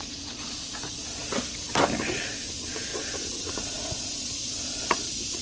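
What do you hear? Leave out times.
Small clicks and knocks of plastic wiring-harness connectors being handled and pulled apart by hand.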